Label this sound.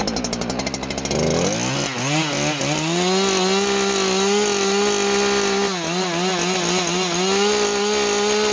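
chainsaw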